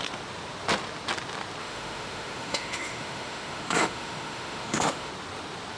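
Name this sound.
cooking utensils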